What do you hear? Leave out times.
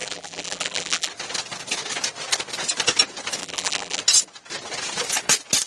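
Steel parts handled on a steel welding table: scattered clanks, clinks and knocks.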